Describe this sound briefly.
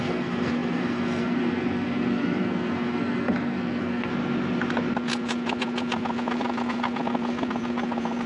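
Steady hum of an electric box fan running, with scattered light clicks and taps as the plastic hinge clips of a hatch fly screen are handled and worked loose.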